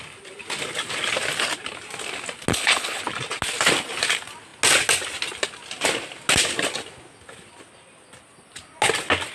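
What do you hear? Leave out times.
A blade chopping into bamboo.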